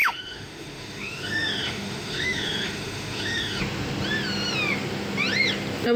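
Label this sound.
parakeet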